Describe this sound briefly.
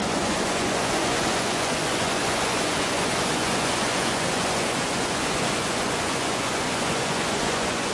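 Waterfall: a wide cascade of white water pouring over a rock ledge, making a steady, dense rush of water.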